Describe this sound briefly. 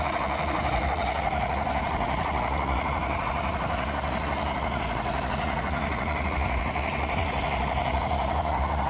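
HO scale model train running, heard from on board a flatcar being pushed along by the locomotive: a steady rolling noise of wheels on rails, with a faint whine that slowly rises and falls in pitch.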